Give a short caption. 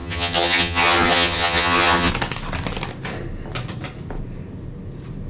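A 2022 Panini Prizm Football pack's wrapper being torn open and crinkled.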